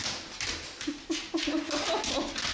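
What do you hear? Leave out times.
A large dog whining excitedly.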